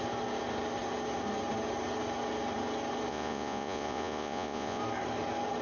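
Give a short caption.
Stand mixer motor running steadily with its dough hook kneading bread dough, a constant whining hum as flour is added.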